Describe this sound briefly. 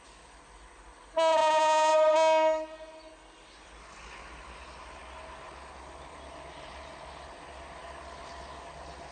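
Three CC 202 diesel-electric locomotives heading a Babaranjang coal train.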